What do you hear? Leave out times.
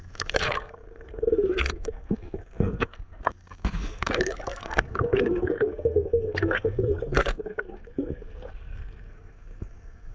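Underwater sound picked up by a diving camera: scattered sharp clicks and crackles, bursts of gurgling bubbles, and a steady low hum underneath.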